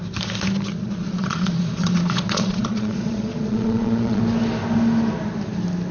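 Foil-lined sheet-mask pouch crinkling as it is handled, with several sharp crackles in the first two and a half seconds, over a steady low hum.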